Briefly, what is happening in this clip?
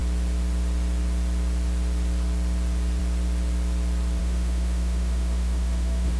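Steady electrical mains hum with hiss: a strong low hum with a ladder of fainter higher overtones and an even hiss underneath.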